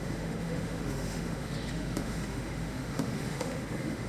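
Steady low hum of background noise, with a few light clicks of a metal spoon against a stainless steel pot as a simmering stew is stirred.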